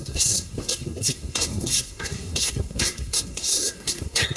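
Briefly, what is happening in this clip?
A long steel ladle scraping and clinking against an iron kadai as a coconut seasoning is stirred and sautéed over a wood fire, with a light sizzle.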